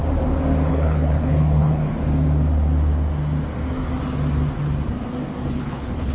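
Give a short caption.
Traffic on a rain-wet city boulevard: car tyres hissing on the wet road.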